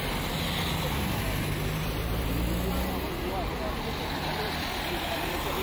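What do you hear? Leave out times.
Street traffic.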